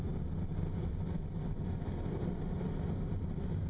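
Steady low rush of air streaming over a glider's canopy, heard from inside the cockpit.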